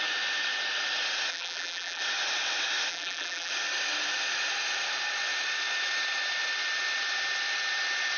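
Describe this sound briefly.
Spindle of a 1530 4-axis CNC router running with a steady high whine, its side-mounted cutter drilling sideways into a block.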